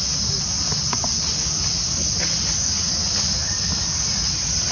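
Steady high-pitched drone of an insect chorus, unbroken throughout, over a low steady rumble, with a few faint ticks of rustling near the start and middle.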